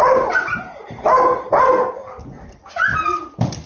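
Doodle dog barking, several short excited barks spaced about a second apart during play.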